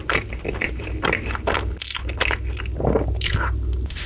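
Close-miked chewing of an Oreo ice cream sandwich: irregular soft crunches of chocolate cookie and ice cream in the mouth, with a louder crunch about three seconds in.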